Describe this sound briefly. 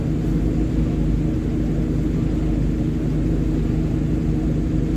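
Alexander Dennis Pointer Dart single-deck bus under way, heard from inside the passenger saloon: its diesel engine running steadily with a low rumble and the hoovering drone that enthusiasts call a thrash.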